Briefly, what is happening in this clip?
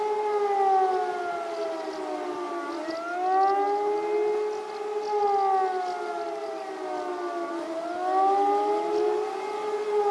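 A warning siren wailing.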